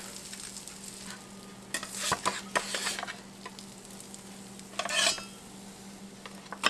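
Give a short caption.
Metal pizza pans and utensils clattering and clinking at irregular intervals in a pizza kitchen, over a steady low hum of kitchen equipment, with a couple of brief hissing noises.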